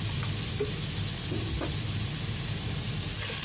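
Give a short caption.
Shredded green vegetable sizzling as it is stir-fried in a wok, with a metal spatula scraping and ticking against the pan.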